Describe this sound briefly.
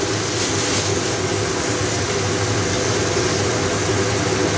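Beef and shiitake mushrooms simmering in a covered pan on a gas stove, a loud steady simmering noise under the glass lid.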